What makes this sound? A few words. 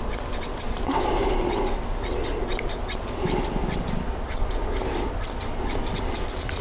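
scissors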